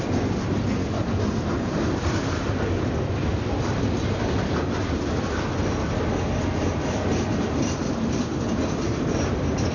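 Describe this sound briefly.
A mixed freight train's cars rolling past close by: a steady rumble of steel wheels on the rails, with scattered clicks from the wheels and couplings.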